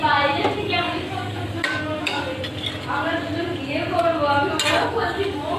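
A metal spatula stirring vegetable curry in a steel kadai, with three sharp clinks of the spatula against the pan, about two seconds in, a moment later, and near five seconds, under someone talking.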